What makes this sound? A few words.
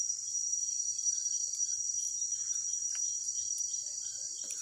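insects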